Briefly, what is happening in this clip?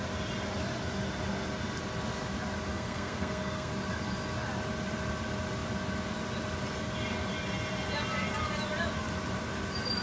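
Steady low rumble with a constant hum from the kitchen's stoves and equipment, with occasional faint clinks.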